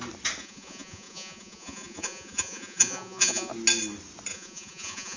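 Dishes and cutlery clinking and clattering as they are handled at a kitchen sink and an open dishwasher, in a quick irregular run of sharp clinks that is busiest in the middle. A muffled voice is heard briefly at the start and again about two and a half seconds in.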